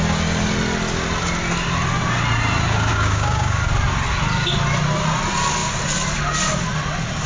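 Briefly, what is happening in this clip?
Street traffic.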